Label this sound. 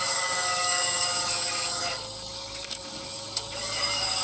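generator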